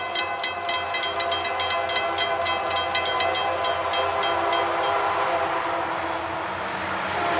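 Railroad crossing bell ringing rapidly, about five strikes a second, while the gate arm lowers; it stops about four and a half seconds in. Under it a locomotive horn sounds steadily from the approaching train, and the train's rumble grows near the end.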